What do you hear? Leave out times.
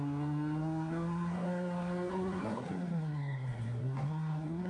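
Rallycross car's engine, heard from inside the caged cabin, running hard at racing speed.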